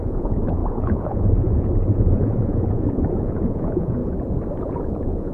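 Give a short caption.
Underwater ambience: a steady low rumble of moving water with faint scattered clicks.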